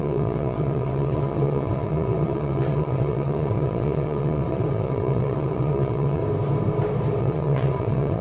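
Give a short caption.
A steady machine hum, like a kitchen fan or appliance, runs throughout.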